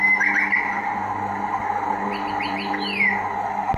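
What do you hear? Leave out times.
A motion waterfall picture's built-in sound playing a recording of rushing water with birds chirping, starting abruptly.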